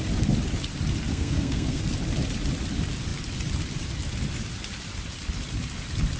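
Thunderstorm: low rolling thunder rumbling over steady rain. The thunder is loudest at the start, eases off around the middle and builds again near the end.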